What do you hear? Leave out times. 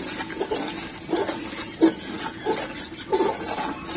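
Metal ladle stirring a watery curry in an aluminium pot, scraping and knocking against the pot's sides and bottom in an irregular run of clinks.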